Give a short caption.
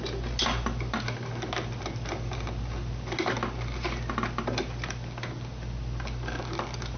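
Irregular clicks, taps and scrapes of stiff electrical wires and a plastic light switch being pushed and folded into a wall electrical box, over a steady low hum.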